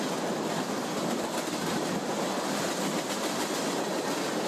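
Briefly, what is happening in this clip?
Freight cars of a passing freight train rolling by at speed. Their steel wheels clatter over the rail joints in a loud, steady rumble with rapid clickety-clack.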